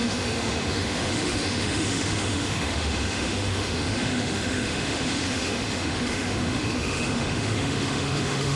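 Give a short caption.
Double-stack container well cars rolling past at speed: steady wheel-and-rail rumble with clickety-clack and a thin, wavering wheel squeal.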